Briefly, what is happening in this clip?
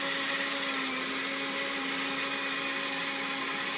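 Moulinex electric mini chopper running steadily with an even motor whine, blending aloe vera gel with oils into a cream.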